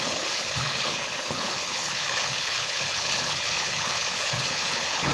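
Flat beans (sim) in coriander paste sizzling steadily in hot oil in a nonstick kadai, stirred with a wooden spatula, with a few faint scrapes. The dish is nearly cooked.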